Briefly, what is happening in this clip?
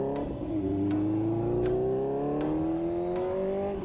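Benelli TNT600's inline four-cylinder engine pulling up through the gears.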